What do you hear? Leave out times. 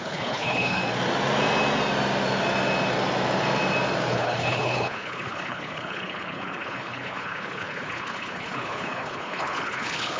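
TYM tractor backing up with its reverse alarm giving a steady series of high beeps over the running engine.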